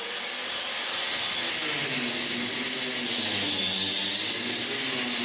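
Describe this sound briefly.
Handheld electric angle grinder cutting a groove into a brick wall to chase in concealed wiring.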